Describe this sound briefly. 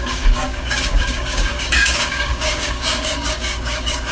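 Wire whisk scraping around a saucepan of milk and Alfredo sauce mix: a continuous run of quick rubbing, scraping strokes against the pan.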